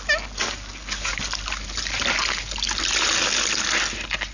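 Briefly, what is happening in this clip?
Stained wet sponges squeezed and kneaded by rubber-gloved hands in soapy water while being rinsed.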